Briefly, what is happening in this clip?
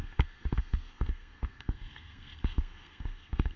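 Irregular clicks and knocks from a camera mount rattling over the riding surface, mixed with gusty wind buffeting on an action camera's microphone while riding.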